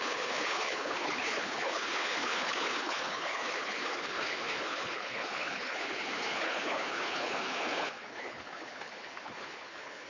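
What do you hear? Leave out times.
Water rushing and splashing along the hull of a sailing yacht under way: a steady hiss of spray and wash.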